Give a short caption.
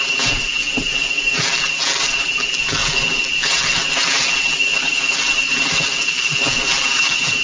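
Steady high-pitched drone of rainforest insects, holding one pitch throughout.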